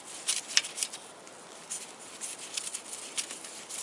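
A 10 mm socket on an extension being fitted onto and turned by hand on the oil pump's mounting bolts: irregular light metallic clicks and taps, with some rubbing.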